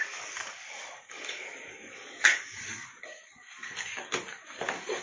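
Unboxed accessories and their packaging being handled: rustling with scattered light clicks and knocks, and one sharper click about halfway through.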